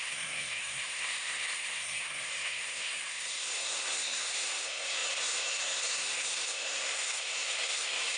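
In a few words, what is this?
angle grinder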